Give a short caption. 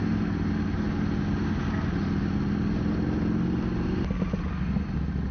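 Motorcycle engine running steadily under way.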